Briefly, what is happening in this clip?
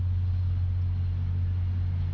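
Diesel locomotive running with a steady deep rumble.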